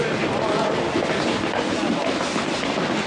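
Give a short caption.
Indistinct talk from a small group of people, with a few sharp footsteps on stadium steps.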